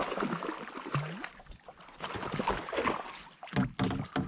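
Water splashing in repeated sharp bursts as a hooked fish thrashes at the surface and is scooped into a landing net beside the kayak.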